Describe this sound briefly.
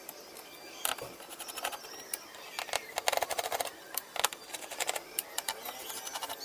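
Screwdriver unscrewing the mounting screws of an LCD TV's power supply board.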